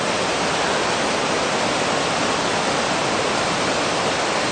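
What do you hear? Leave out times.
Mountain stream rushing steadily down granite cascades and small falls.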